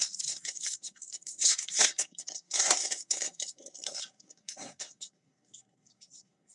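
Foil wrapper of a 2018 Topps Museum Baseball card pack crinkling and tearing as it is opened and the cards are slid out. The crinkling stops about five seconds in, leaving a few faint ticks.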